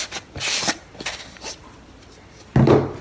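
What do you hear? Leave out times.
Cornstarch shaken out of a plastic container into a plastic bowl: light clicks and taps with two short soft hissing pours.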